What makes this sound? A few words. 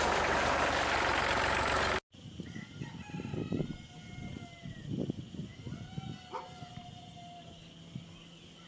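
birds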